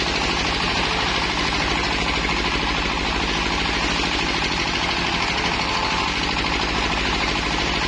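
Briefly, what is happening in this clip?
Grass chopper driven by a single-cylinder Jiang Dong diesel engine, running hard as grass stalks are fed in and chopped, with a loud, steady clatter.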